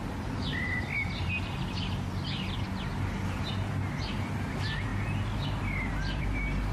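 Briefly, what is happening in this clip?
Birds chirping and singing: many short, sharp notes and quick rising and falling whistles, over a low steady background rumble.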